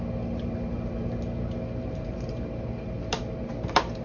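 A few sharp cracks and clicks of seafood shells being broken apart while eating, the loudest about three and a half seconds in, over a steady low hum.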